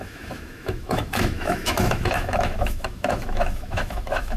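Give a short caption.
Screwdriver turning the small metal screws of a Noctua AM4 mounting plate and risers into a motherboard: a dense run of light metal clicks and ticks.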